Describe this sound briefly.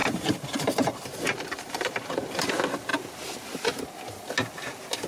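Rustling and irregular clicking of a wiring harness and plastic connectors being handled and pushed in behind a car dashboard.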